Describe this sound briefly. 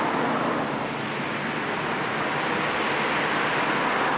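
Street traffic.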